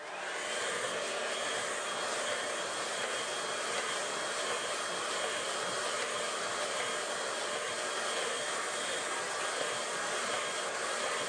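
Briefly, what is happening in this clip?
Handheld hair dryer blowing steadily with a faint whine, drying wet watercolour paint.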